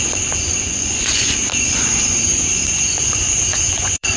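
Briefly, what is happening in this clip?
Late-summer insect chorus, crickets and katydids, chirring steadily in several high-pitched layers, with a few scattered sharp clicks.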